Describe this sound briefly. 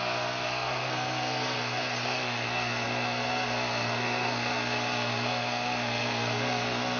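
Small Honda GX35 single-cylinder four-stroke engine of a mini garden tiller running steadily, its pitch wavering slightly.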